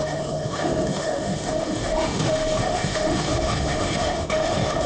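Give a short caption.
Wire whisk stirring warm milk and melted butter in a metal saucepan, its wires scraping against the pan with a few light clinks.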